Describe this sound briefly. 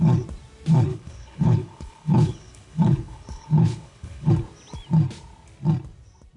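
Male lion roaring.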